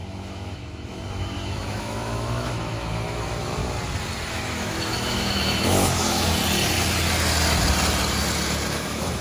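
Two children's pocket bikes running and revving as they ride, their small motors rising and falling in pitch and growing louder as they approach.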